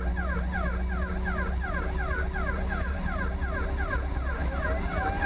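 Emergency vehicle siren on a fast yelp, sweeping up and down about four times a second, over a steady engine drone. About four and a half seconds in, a second siren tone begins a slow rising wail.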